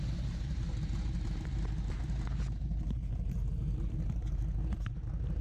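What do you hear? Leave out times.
A 454 cubic-inch big-block Chevrolet V8, fuel-injected with a Holley Sniper EFI and breathing through Hedman headers, running steadily at idle with a low exhaust rumble.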